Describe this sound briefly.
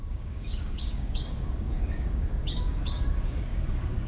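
Small birds chirping, many short calls, over a steady low rumble.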